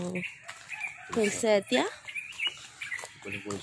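Chickens calling in the background, mixed with a woman saying "yeah" about two seconds in.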